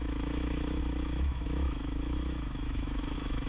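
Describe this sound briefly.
Dirt bike engine running at low speed on a rough trail, the throttle swelling and easing, with clatter from the bike.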